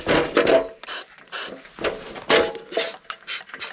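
Footsteps on a gravel walking track strewn with dry leaves: a run of short, irregular scraping crunches.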